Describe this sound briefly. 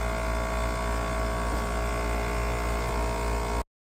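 Air conditioner condensing unit running, its compressor forced on through the contactor while the liquid-line valve is closed to pump the refrigerant down into it: a steady hum with several steady tones.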